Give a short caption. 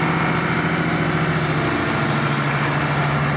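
International Harvester 1486's six-cylinder turbo diesel engine running.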